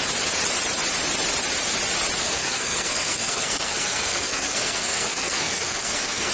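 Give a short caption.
Heavy rain falling steadily: an even, unbroken hiss with no single drops or other sounds standing out.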